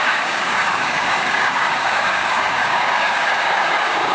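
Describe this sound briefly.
Eurocopter EC135 trauma helicopter lifting off and climbing away overhead: loud, steady rotor and turbine noise with a constant high turbine whine.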